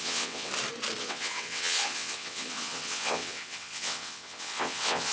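Thin plastic carrier bag rustling and crinkling in irregular bursts as groceries are packed into it at a checkout.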